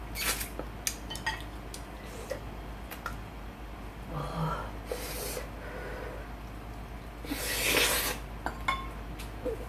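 Chopsticks and a metal spoon clicking and scraping against plates and the pan while food is picked up and eaten. Scattered light clicks come with a few short, louder noisy bursts, the loudest about seven and a half seconds in.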